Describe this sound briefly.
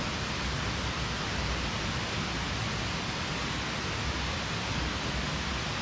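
Steady, even rushing noise that holds at one level throughout, with no distinct sounds standing out.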